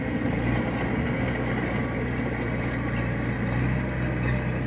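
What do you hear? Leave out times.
Heavy diesel earthmoving machinery running steadily.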